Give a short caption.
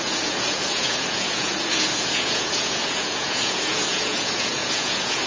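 Heavy rain pouring down steadily, with an occasional sharp tap of a drop close by.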